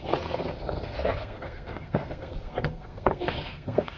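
Handling noise from a cordura pouch and backpack being lifted, moved and set on a wooden table: irregular rustles, scrapes and soft knocks.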